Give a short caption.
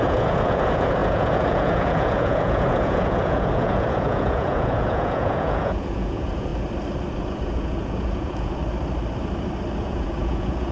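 Heavy diesel engine of a MAN fire engine idling with a steady rumble.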